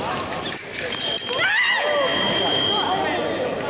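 Electric fencing scoring apparatus sounding one steady high beep for about two seconds, starting about a second in: a touch has registered in a foil bout. Over the beep a fencer gives a loud, high shout that rises and falls, and a few sharp clicks come just before it.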